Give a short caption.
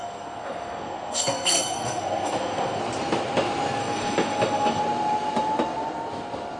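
Japanese level crossing alarm ringing at a slow tempo while a Toei Arakawa Line tram approaches with a high-pitched wheel squeal.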